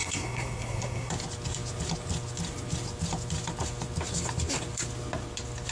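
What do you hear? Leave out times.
Scattered light clicks, taps and rustles of hands handling small metal carburetor parts, gaskets and a plastic parts bag on a bench, with a few sharper clicks, over a steady low hum.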